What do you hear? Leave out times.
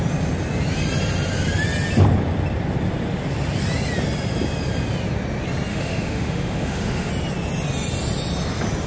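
Brushless motors of an LDARC ET100 micro racing quadcopter whining in flight, the pitch rising and falling with the throttle, over a steady low rumble.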